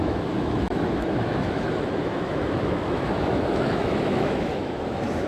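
Steady rush of a shallow mountain stream flowing over rocks.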